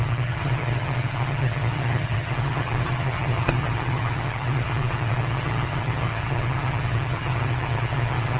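Steady low hum with a faint hiss behind it, with a soft low bump about two and a half seconds in and a single sharp click about three and a half seconds in.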